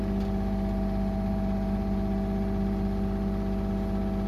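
Yanmar excavator's diesel engine running steadily at constant speed, heard from the operator's seat, with an even hum that does not change.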